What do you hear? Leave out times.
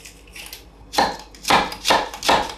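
Chef's knife chopping an onion on an end-grain wooden cutting board.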